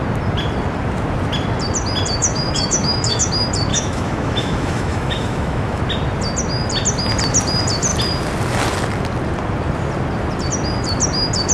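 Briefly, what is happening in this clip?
Songbirds calling.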